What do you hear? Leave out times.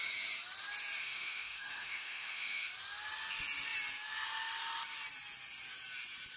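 Handheld electric angle grinder grinding steel square tubing: a steady high motor whine over a harsh grinding hiss.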